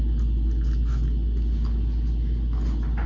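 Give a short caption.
A three-week-old puppy at a plastic food bowl on a tabletop.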